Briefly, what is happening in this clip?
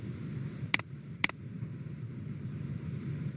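Scattered single clicks of a computer mouse, about fifteen in all and spaced irregularly, over a steady low background rumble.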